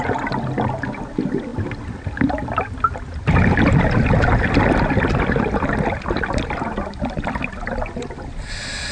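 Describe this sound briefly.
Scuba diver breathing through a regulator underwater: short hissing inhalations through the demand valve alternate with long gurgling rushes of exhaled bubbles, about four slow breaths.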